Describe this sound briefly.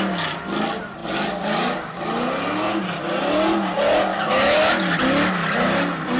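Car engine revved hard up and down over and over.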